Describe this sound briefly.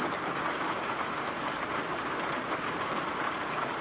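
Steady rain falling: an even hiss with a few faint ticks of single drops scattered through it.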